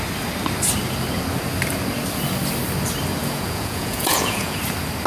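Tennis racket strings hitting a tennis ball: one sharp, loud pop about four seconds in, then a second, fainter pop a second later, with a few faint distant hits before.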